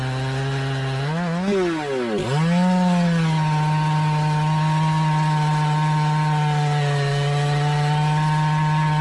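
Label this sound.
chainsaw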